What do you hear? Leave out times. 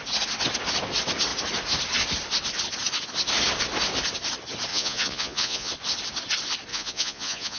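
Rain falling on wet pavement and an umbrella.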